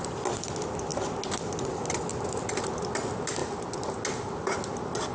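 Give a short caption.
Scattered, irregular sharp clicks and ticks as cumin, fennel and white sesame seeds are stirred with a spoon in oil in a pan.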